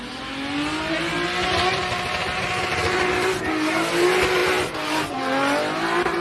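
Holden VZ Commodore SS's LS V8 held at high revs in a burnout, the pitch rising and falling, with the rear tyres squealing under it. The sound drops away sharply near the end.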